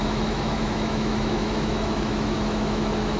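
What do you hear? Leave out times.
International truck's diesel engine running steadily at high idle with the air compressor building brake air pressure, heard from inside the cab, a build the driver calls a little slow.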